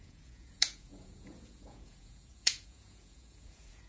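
Two sharp plastic clicks, about two seconds apart, as snap-fit clips on a smartphone's plastic inner frame come free while it is pried apart by hand, with faint handling rustle between.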